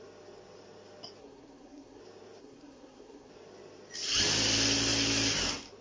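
Electric sewing machine stitching a short run of about a second and a half, starting about three and a half seconds in and stopping abruptly, over a steady low hum.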